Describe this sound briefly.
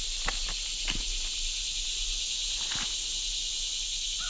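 Steady, shrill drone of summer insects, with scattered crackles of footsteps and handling in dry leaf litter.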